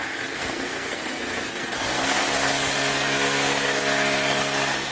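Corded electric drill running at full speed, drilling overhead into the ceiling with a loud grinding of the bit. A steady motor whine settles in about two seconds in, and the drill is let off near the end.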